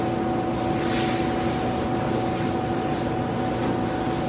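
Steady electrical hum in the workshop, with faint swishes of a hand sliding over the sheet-metal quarter panel, the clearest about a second in.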